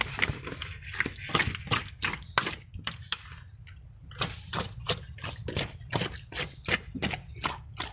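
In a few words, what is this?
mud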